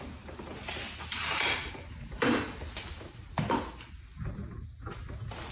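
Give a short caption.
Begode T4 electric unicycle's suspension being bounced under a rider: a few separate knocks.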